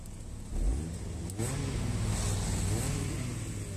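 Honda Civic hatchback's engine revving, starting about a second in, its pitch rising and falling several times.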